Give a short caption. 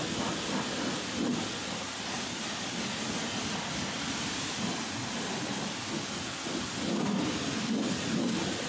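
A Kränzle K7 pressure washer's jet rinsing snow foam off a car's wheel, arch and lower panels: a steady hiss of high-pressure water hitting paint and alloy.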